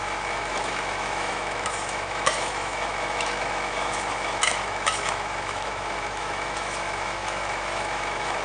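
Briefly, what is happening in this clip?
Steady mechanical hum of an ice cream roll machine's cold plate running.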